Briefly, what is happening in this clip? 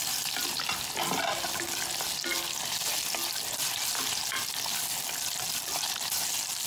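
Diced onion, ginger and garlic sizzling and crackling in hot oil in an enamelled pot, stirred with a wooden spoon.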